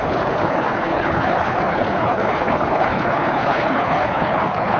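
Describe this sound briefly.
Continuous motorway traffic noise from lorries and cars passing below: steady tyre roar and engine noise, with a few individual vehicles swelling louder as they go by.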